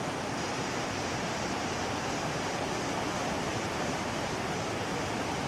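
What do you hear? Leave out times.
River rapids rushing and cascading over and between boulders: a loud, steady rush of white water that holds an even level throughout.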